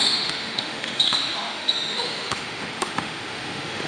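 Basketball dribbled on a hardwood gym floor, bouncing at irregular intervals, with short high sneaker squeaks in the first couple of seconds.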